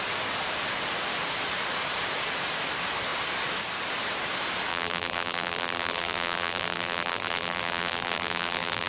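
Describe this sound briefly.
Steady rain-like hiss, even and unbroken with no tune or voice, the masking bed of a subliminal affirmation track whose affirmations are meant to lie below hearing.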